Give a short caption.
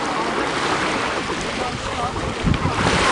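Small waves washing on a pebble shore with wind on the microphone and faint voices in the background.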